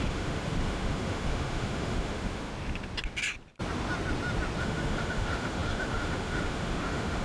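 Geese honking at a distance, a run of short repeated calls in the second half, over a steady rushing background noise. The sound drops out briefly twice.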